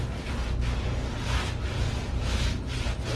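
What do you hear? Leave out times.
Exfoliating gloves scrubbing soap-lathered skin.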